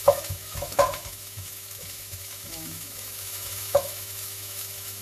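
Sliced onion and garlic sizzling in oil in a nonstick wok, sautéed until translucent, while a wooden spatula stirs them. The spatula knocks against the pan three times.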